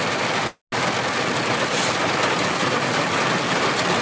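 Steady background noise, an even hiss with no clear pitch or rhythm, cut by a brief dropout to dead silence just under a second in.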